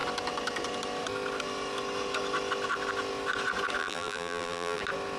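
Small 12-volt compressor motor running with a steady whirring hum, while a wooden spatula scrapes freezing yogurt across a metal tin tray, in clusters of scratchy clicks from about two and a half seconds in.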